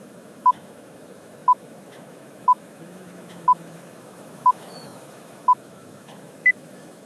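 Film-leader countdown beeps: six short identical beeps one second apart, then a seventh, higher-pitched beep.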